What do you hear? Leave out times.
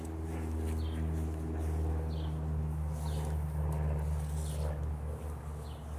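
Small birds chirping outdoors.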